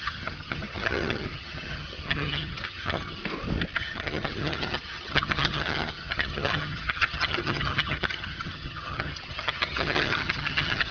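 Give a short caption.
Mountain bike ridden fast down a rough dirt singletrack: tyres rolling over dirt and roots, with a constant clatter of knocks and rattles from the bike as it takes the bumps, heard from a camera on the rider.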